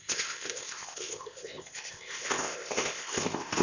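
Clear plastic shrink-wrap film crinkling and crackling as it is pulled off a cardboard box.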